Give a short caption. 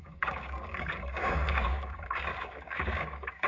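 Water rushing and slapping against the hull of an Optimist sailing dinghy under way. Wind adds a steady low rumble on the microphone.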